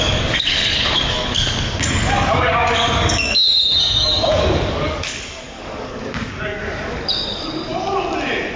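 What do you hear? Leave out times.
Live basketball play in a large, echoing gym: a basketball dribbled and bouncing on the hardwood court, with sneakers squeaking and players calling out.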